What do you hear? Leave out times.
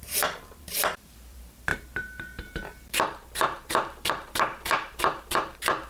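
Kitchen knife chopping peeled raw potatoes on a wooden cutting board.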